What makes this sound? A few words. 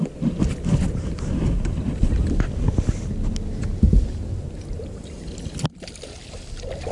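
wind noise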